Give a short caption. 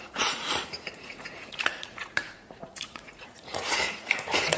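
Wooden chopsticks scraping and clicking against a stainless steel basin as rice is shoveled into the mouth, in repeated bursts of quick clicks, with chewing between.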